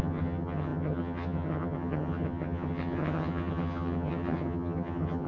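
Dodge Dart rally car running steadily under way, engine and road noise at a constant level.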